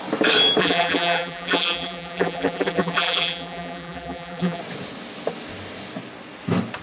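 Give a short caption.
A series of short knocks and metallic clinks, about a dozen, many with a brief ringing note, from a drill and metal tools being worked against the MDF panels of a cabinet carcass. They come in quick clusters.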